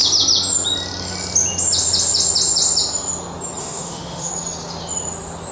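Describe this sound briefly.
Birds chirping over a faint low drone of open-air ambience.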